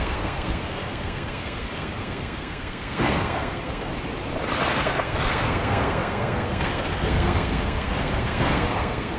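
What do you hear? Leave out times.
Heavy rain falling steadily as a dense hiss.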